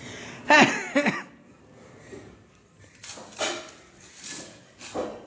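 Husky eating from a steel bowl: its muzzle knocks the bowl and it chews, in scattered bursts. A short voice-like sound, the loudest thing, comes about half a second in.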